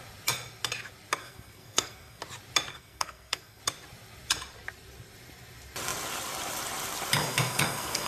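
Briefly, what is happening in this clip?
A metal fork stirring spices into yogurt in a ceramic plate, with irregular sharp clinks and scrapes against the plate.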